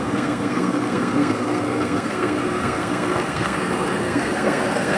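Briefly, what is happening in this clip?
Model diesel shunter and its train running along the track toward and past close by.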